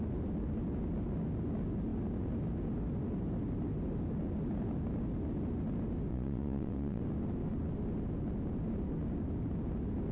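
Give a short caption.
Jet airliner's engines at takeoff thrust heard from inside the cabin, a loud, steady low rumble mixed with the rumble of the wheels on the runway during the takeoff roll.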